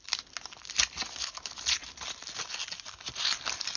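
Thin foil wrapper being peeled by hand off a chocolate egg, crinkling and tearing continuously with many sharp crackles, starting about a quarter second in.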